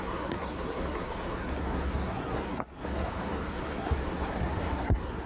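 Muddy floodwater rushing across a road, a steady rushing hiss. A click with a brief dropout comes about halfway through, and a sharp thump, the loudest sound, near the end.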